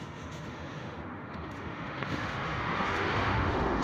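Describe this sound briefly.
Vehicles passing one after another.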